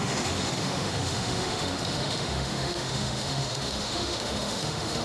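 Stick welding arc from a JACPRO ARC 200F inverter welder burning a 3.2 mm electrode: a steady crackling sizzle that runs on without a break.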